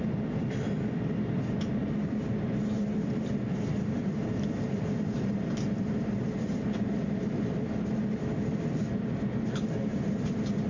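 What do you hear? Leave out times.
Steady cabin drone of an Airbus A350-900 taxiing, its Rolls-Royce Trent XWB engines at low taxi power, a deep hum with a few faint ticks.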